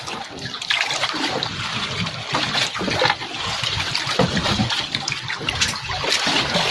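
Sea water trickling and splashing at the side of an outrigger fishing boat, with a few light knocks.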